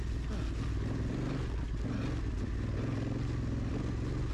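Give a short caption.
Honda Africa Twin CRF1100's parallel-twin engine running loudly as the bike is ridden off-road.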